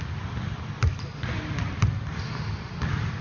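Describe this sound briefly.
Basketball being dribbled on a hardwood gym floor.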